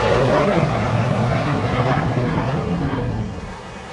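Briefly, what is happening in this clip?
Jet aircraft engine noise on a carrier flight deck as a jet is catapulted off.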